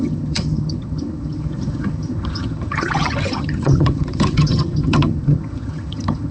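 Kayak paddle strokes: the blade dipping and pulling through calm water with splashes and drips, one louder stroke about three and a half seconds in.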